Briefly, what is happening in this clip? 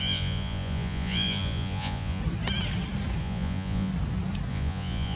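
Insect chirping outdoors.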